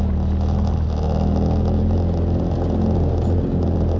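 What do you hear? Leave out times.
Off-road side-by-side UTV engine running as it drives over a rough dirt trail, its pitch rising and falling with the throttle, with short knocks and rattles from the bumpy ground.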